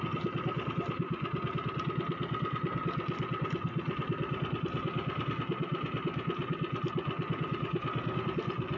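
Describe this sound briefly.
Small engine of a motorised outrigger fishing boat running steadily under way, a fast even putter with a constant whine above it.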